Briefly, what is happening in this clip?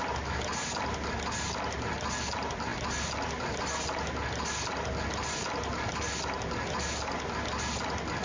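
Automatic wire cutting, stripping, twisting and crimping machine running through its cycle.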